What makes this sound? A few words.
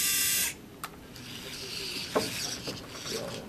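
servo motor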